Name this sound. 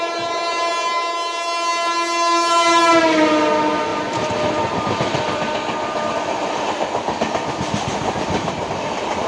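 train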